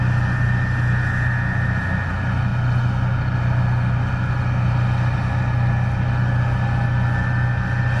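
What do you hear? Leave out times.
Case IH 2366 combine harvesting soybeans: the diesel engine and threshing machinery run steadily under load, a deep even drone with a steady high whine above it.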